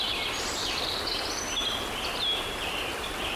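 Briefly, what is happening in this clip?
Steady rush of a fast, muddy river running high.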